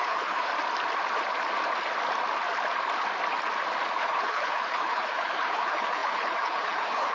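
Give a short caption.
Shallow, rocky stream running over stones: a steady, unbroken rush of water.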